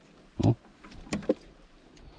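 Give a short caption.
Water sloshing and splashing around a small wooden fishing boat.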